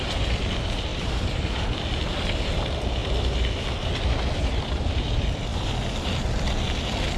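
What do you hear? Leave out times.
Steady rumble of wind on the microphone.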